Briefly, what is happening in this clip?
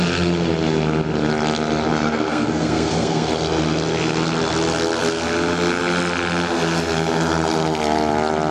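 Speedway motorcycle's single-cylinder methanol engine running hard.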